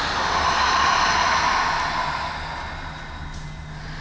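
A long breath let out through the mouth, a breathy hiss that swells over the first second and fades away over about three seconds: the release of a deep breath in breathwork.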